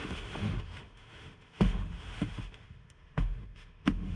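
Rummaging through a dumpster: rustling trash and boxes with four sharp knocks and thuds as items are pulled and dropped.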